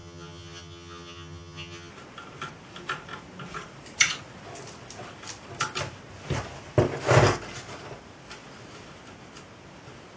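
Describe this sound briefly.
Scattered small metal clicks and taps as tweezers and small parts are handled at the cylinder of a model steam traction engine, with a few sharper knocks.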